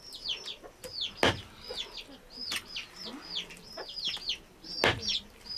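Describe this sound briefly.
A heavy knife chopping chicken pieces on a wooden log chopping block.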